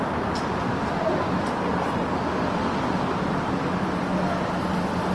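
Steady road traffic noise, with a low engine hum that comes in about one and a half seconds in and faint voices in the background.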